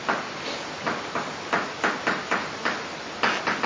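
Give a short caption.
Chalk writing on a blackboard.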